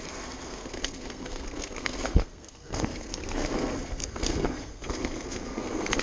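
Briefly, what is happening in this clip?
Mountain bike riding fast downhill on a leaf-covered dirt trail: a steady rush of tyres crackling over dry leaves and stones, with the bike rattling and a few sharp knocks as it hits bumps.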